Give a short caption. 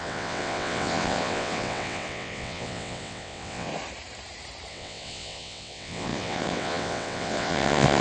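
Small waves lapping and washing in at the edge of a calm sea.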